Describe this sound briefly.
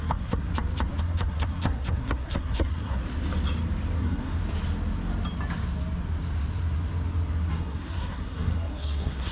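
A heavy steel cleaver chops roast meat on a thick round wooden chopping block in quick, even strokes.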